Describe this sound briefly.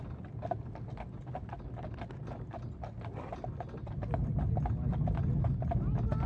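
Shod hooves of a pair of horses pulling a cart, clip-clopping in a steady rhythm on a tarmac road.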